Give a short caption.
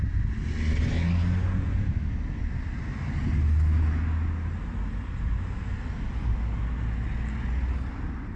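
Road traffic: cars passing along the street, each swelling and fading, over a steady low rumble.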